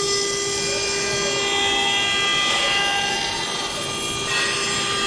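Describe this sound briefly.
CNC router spindle spinning up with T6 loaded.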